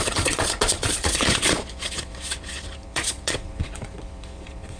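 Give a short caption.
A tarot deck being shuffled by hand.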